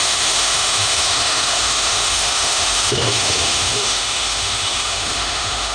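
Toasted risotto rice and chopped spinach sizzling in the pan as hot spinach cooking water hits them, the sizzle slowly dying down. A single knock comes about two and a half seconds in.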